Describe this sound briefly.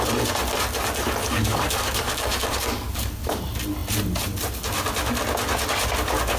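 Two-band finest badger shaving brush working soft shaving cream into a lather on a stubbled face: a continuous wet crackling and squishing.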